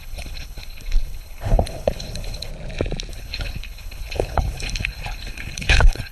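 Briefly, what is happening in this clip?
Sea water sloshing and gurgling around a camera at the surface and under water during a breath-hold dive.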